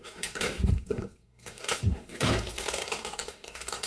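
Tape measure blade being pulled out and laid around a rolled cylinder of thin embossed aluminum sheet: a run of irregular clicks and rattles of the blade and the flexing sheet, loudest about two and a half seconds in.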